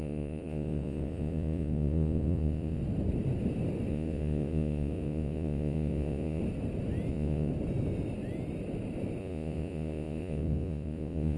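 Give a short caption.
Airflow buffeting the microphone of a camera carried in paraglider flight: a steady low rumble that keeps up throughout.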